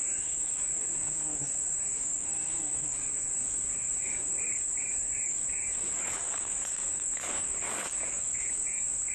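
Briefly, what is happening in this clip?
Steady high-pitched insect drone.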